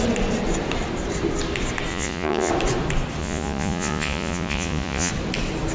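Chalk writing on a blackboard: irregular scratches and taps as a line of words is written.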